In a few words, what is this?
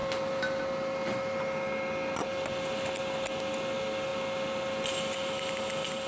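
welding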